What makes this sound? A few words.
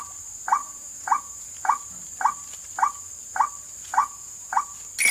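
waterhen call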